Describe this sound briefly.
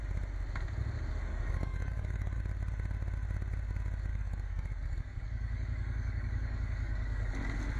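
Triumph Bonneville T120's parallel-twin engine running steadily while the bike is ridden along a country lane, heard from the rider's seat.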